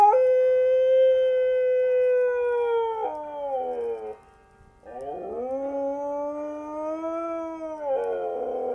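A dog howling: one long howl that holds steady and then slides down in pitch, a brief break, then a second long howl that wavers and falls away near the end.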